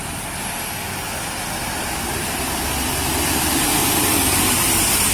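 Heavy goods lorry's diesel engine running, growing steadily louder as the truck approaches and passes close by, with a deep low rumble building near the end.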